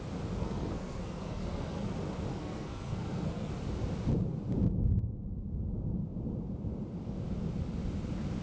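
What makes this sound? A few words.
thunder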